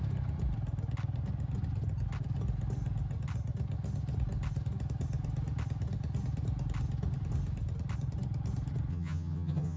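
A 110cc single-cylinder four-stroke motorcycle engine running steadily under way on a rough track. Sharp knocks and clatter come about once a second at uneven intervals.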